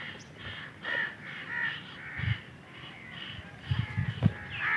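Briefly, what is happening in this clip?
Birds calling outdoors, harsh calls repeating again and again throughout, with occasional low thumps.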